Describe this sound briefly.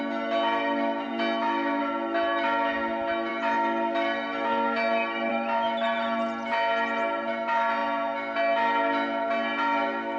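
Several church bells in a tower ringing together, their strikes overlapping in a continuous, even peal.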